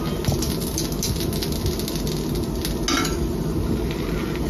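Taquitos shallow-frying in a skillet: a steady, quiet sizzle with scattered small crackles and pops. There is one sharper tap a little over two and a half seconds in.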